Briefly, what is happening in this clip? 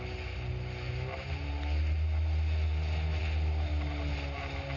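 Jet ski engine running at speed, its pitch rising and falling several times as the throttle changes, over a heavy low rumble.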